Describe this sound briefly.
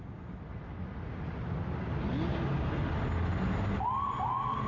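Sirens on passing fire department vehicles: a few single rising whoops.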